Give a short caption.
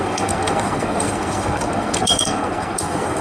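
Parts of an HP LaserJet 1020 fuser unit being handled during reassembly: light clicks.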